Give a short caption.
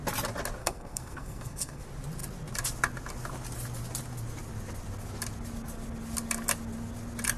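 Scattered light clicks and taps of hand tools being worked on a carburetor, over a faint low hum.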